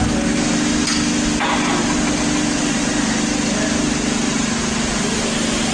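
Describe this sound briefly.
A steady low mechanical hum runs throughout, with a handful of sharp knocks and clinks as iron test weights and their hooks are handled and unhooked from a dial hanging scale.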